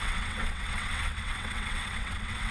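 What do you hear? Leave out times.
Cessna 170B's engine and propeller running steadily, heard through rushing wind on a microphone mounted outside on the fuselage.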